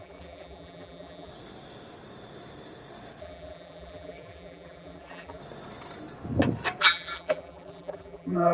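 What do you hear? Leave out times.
IPG LightWELD XR handheld laser welder fusion-welding a 2 mm 5000-series aluminium T-joint with no filler wire.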